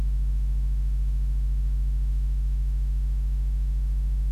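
Steady low electrical hum with a few faint overtones above it, unchanging in pitch and level.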